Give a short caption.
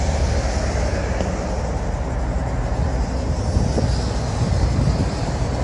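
Steady low rumble with an even hiss above it, unbroken throughout.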